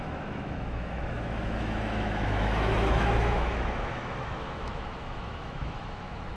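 A motor vehicle driving past on wet asphalt: tyre hiss and a low engine hum swell to a peak about two and a half seconds in, then fade away.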